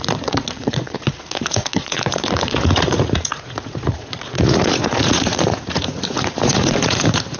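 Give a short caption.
Dense, irregular crinkling and crackling close to the microphone, the sound of material rubbing against the camera.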